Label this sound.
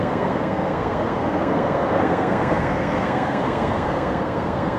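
jet engine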